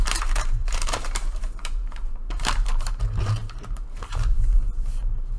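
A folded paper instruction sheet being unfolded and smoothed flat on a table, rustling and crackling irregularly, with the crinkle of a plastic parts bag being pushed aside.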